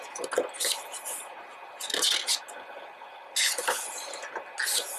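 Pages of a large, thick photobook being turned by hand: about four short swishes of paper, each with a light rustle or tap as the page is lifted and laid over.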